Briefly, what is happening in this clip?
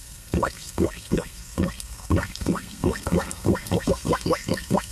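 Liquid bubbling and glugging.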